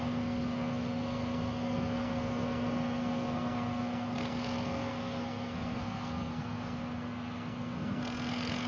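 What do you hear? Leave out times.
John Deere 7950 self-propelled forage harvester running steadily at working speed, a constant drone with a high hum.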